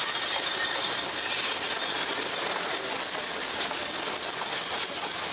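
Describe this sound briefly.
Diesel light-rail railcar (VLT) passing close by at low speed: steady rolling noise of wheels on rails, with a thin high squeal from the wheels running through it.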